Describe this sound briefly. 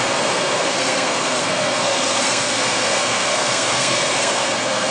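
Steady, unbroken jet engine and rushing-air noise heard inside the cockpit of a Kfir fighter jet in flight.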